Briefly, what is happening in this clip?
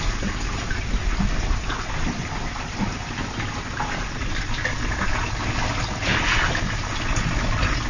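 Water trickling and dripping steadily into a small pond.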